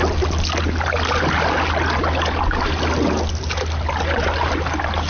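Lakeside ambience: faint water lapping with small scattered splashes, over a steady low hum.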